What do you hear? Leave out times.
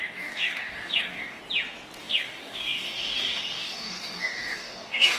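Rapid bird-like chirping in quick runs of short falling calls.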